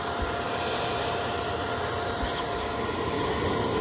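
Vacuum cleaner running steadily with a thin whine, its wand nozzle sucking up metal shavings from a freshly cut hole in a van's sheet-metal roof.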